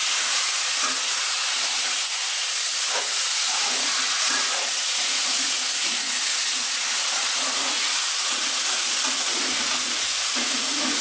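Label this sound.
frying food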